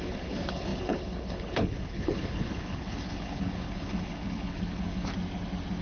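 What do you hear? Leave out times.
Dodge Ram 2500's V8 engine idling steadily.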